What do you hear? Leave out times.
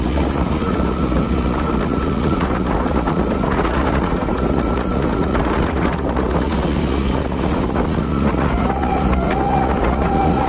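Motorcycle riding at speed on an open road: a steady rush of wind on the microphone over the engine and tyre noise.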